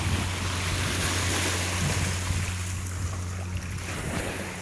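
Small waves washing and breaking over a pebble shore, with wind buffeting the microphone in a steady low rumble.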